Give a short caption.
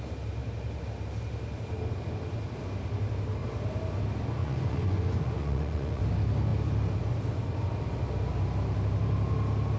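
The Cummins ISL9 diesel engine of a 2011 NABI 40-SFW transit bus running as the bus travels.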